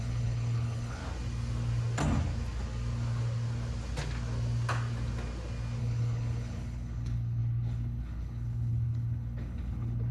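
Knocks and clatter from a refrigerator being handled on a dolly in a doorway, over a steady low hum. One sharp knock about two seconds in, a lighter click a few seconds later, and a quick run of rattling knocks near the end.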